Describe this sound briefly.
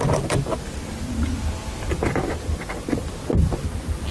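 Handling clicks and rattles.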